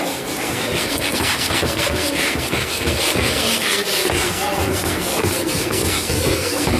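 Whiteboard duster rubbing back and forth on a whiteboard, erasing, in a run of short uneven strokes.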